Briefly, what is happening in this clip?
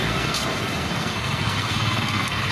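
City street traffic heard from a moving vehicle: a steady rumble of engines and tyres.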